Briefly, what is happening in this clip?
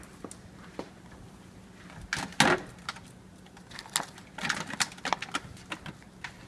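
Foil cat-treat pouch crinkling and rustling.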